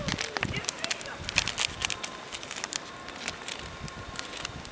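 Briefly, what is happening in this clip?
Campfire crackling under a cauldron of boiling field porridge.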